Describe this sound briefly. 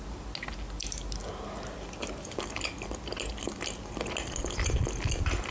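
Close-miked chewing of crisp cucumber pieces: irregular crunches and wet mouth clicks.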